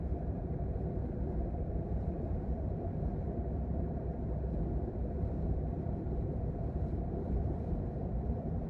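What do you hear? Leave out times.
Car driving at motorway speed, heard from inside the cabin: a steady, unchanging rumble of tyres and engine.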